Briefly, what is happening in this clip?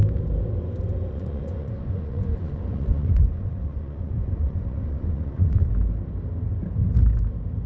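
A car's engine and tyres rumbling low and steady, heard from inside the cabin while driving, with a few sharp knocks from bumps in the road.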